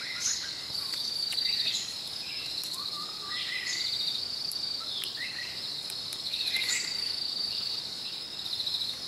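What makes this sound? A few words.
insects and birds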